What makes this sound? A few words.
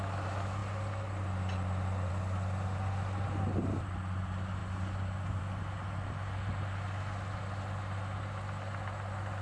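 bulldozer engine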